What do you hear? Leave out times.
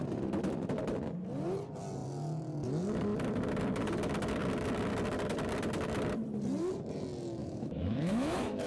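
Several tuned performance cars revving at once in a rev battle: engines repeatedly blipped up and dropping back, overlapping, with many sharp cracks from the exhausts.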